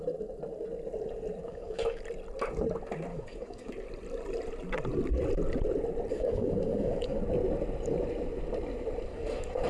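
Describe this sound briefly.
Underwater swimming-pool sound heard through a submerged action camera: a muffled, continuous rushing of water with a steady hum.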